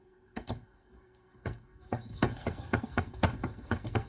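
Espresso leveling tool being pressed and turned on a portafilter basket of ground coffee: a couple of clicks, then from about two seconds in a quick run of knocks and clicks, about five a second, with scraping between them.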